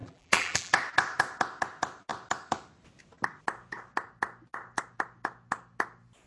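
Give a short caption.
Applause from hands clapping.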